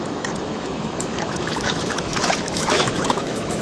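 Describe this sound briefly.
Steady rush of river water, broken by a hooked fish splashing and thrashing at the surface.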